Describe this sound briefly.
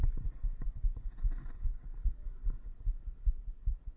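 Irregular low thumping and rumble on the microphone, with scattered light clicks, as a spinning fishing reel is handled and its handle turned.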